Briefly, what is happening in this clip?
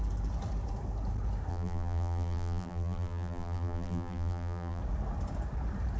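Steady low rumble of road and engine noise inside a moving car's cabin.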